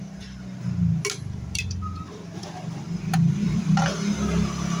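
A few light, sharp plastic clicks and taps, four or so spaced out, from a toy fishing rod and plastic toy fish being handled.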